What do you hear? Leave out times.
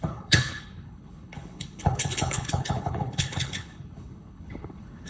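Raw meat being butchered on a wooden cutting board: bursts of crackling as a knife cuts and gloved hands pull the meat and membrane apart, with several sharp knocks of knife or meat on the board.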